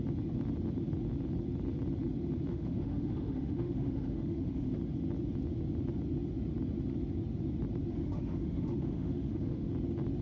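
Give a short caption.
Steady, deep cabin noise inside a Boeing 737-800 on its descent: its CFM56 turbofan engines and the air rushing past the fuselage, heard from a window seat over the wing.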